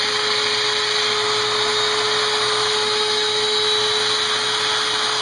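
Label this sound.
domino joiner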